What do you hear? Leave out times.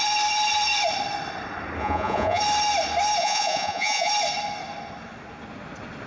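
Steam whistle of the narrow-gauge rack locomotive ΔΚ8.001.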